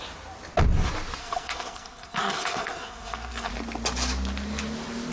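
Handling noise from taking apart a car's interior trim: one sharp knock about a second in, then a few lighter clicks. A low steady hum comes in during the second half.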